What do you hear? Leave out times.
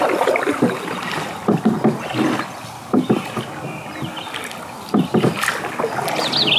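Canoe on a flowing river.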